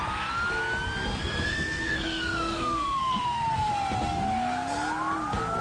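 Police-style wail siren rising and falling slowly, one full up-and-down cycle about every five seconds, over the engine of a 1976 Ford Gran Torino fitted with a Roush V8, which revs as the car is driven hard.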